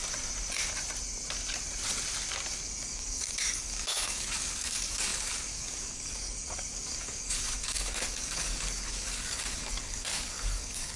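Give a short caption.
Split green bamboo strips being woven by hand into a tubular eel trap: dry rubbing and crackling of the bamboo as strips are bent and pushed through the weave, with scattered sharp clicks.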